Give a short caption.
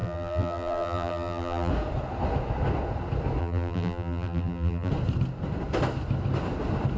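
Running noise inside a JR Keiyō Line electric train.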